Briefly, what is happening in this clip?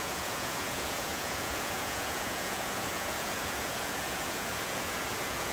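Steam rocket of a beer-fuelled rocket motorcycle firing: a loud, steady hiss of steam jetting from the rear nozzle, with the beer heated under pressure in the tank and turned into steam.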